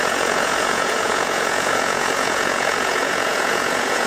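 Svea 123R white-gas stove burning steadily with a blue flame: its brass burner gives a loud, even hiss.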